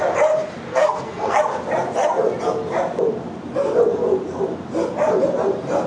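Several shelter dogs barking over one another in a kennel block, with drawn-out calls mixed in, a steady racket without pause.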